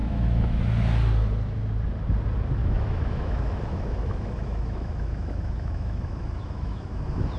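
A motorbike passing close by, its engine loudest about a second in, then fading into a steady background rush.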